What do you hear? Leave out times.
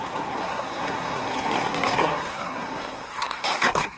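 Tyre and wind rush picked up by a camera riding on a Tamiya TA06 1/10 electric RC touring car at speed on an asphalt track, with several clusters of sharp clicks and knocks as the chassis jolts over bumps and a kerb.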